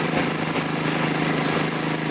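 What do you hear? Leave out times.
Old Tecumseh 5 hp single-cylinder snowblower engine running steadily, cold-started on choke and running again after about 15 years unstarted, its gummed carburetor cleaned without disassembly.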